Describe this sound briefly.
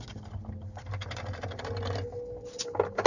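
Rapid, steady metallic clicking as bolts and nuts are worked by hand on a steel lawn mower jack.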